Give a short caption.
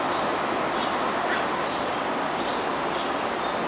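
Crickets chirping steadily in an even, high-pitched pulse, with scattered short bird chirps.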